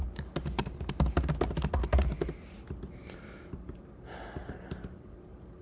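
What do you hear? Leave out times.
Computer keyboard typing.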